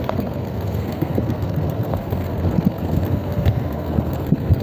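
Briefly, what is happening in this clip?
Vehicle engine running steadily while on the move, under a continuous rush of road and wind noise with scattered small knocks.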